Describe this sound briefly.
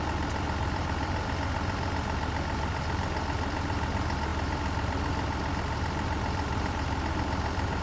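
Roadtec RP-190E asphalt paver's Cummins diesel engine running steadily.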